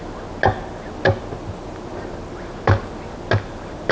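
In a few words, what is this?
axe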